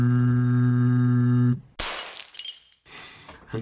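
A long steady held note cuts off just before two seconds in. It is followed at once by a sudden loud crash, like something shattering, that rings on for about a second. A voice starts up near the end.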